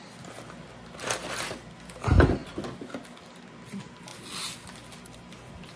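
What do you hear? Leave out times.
Cardboard trading-card hobby box and its packs being handled and opened: soft scattered rustles and scrapes.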